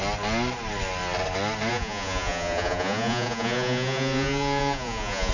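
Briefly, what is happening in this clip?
Two-stroke snowmobile engine under way, revving up and down over and over.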